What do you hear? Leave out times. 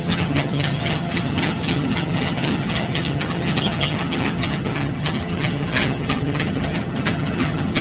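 Hitachi Zaxis 210 F amphibious excavator travelling on its pontoon crawler tracks: the steel track links clank in a fast, even clatter over the diesel engine's steady running.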